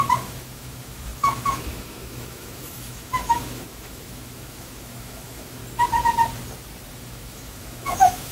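Puppy whining in short, high-pitched whimpers, about five of them spread out with pauses between, each dropping slightly in pitch.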